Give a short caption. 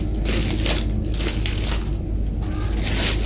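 Hands tearing thin strips of excess rubber flash off a moulded pressure-cooker gasket ring. The result is a run of scattered soft tearing and crinkling sounds.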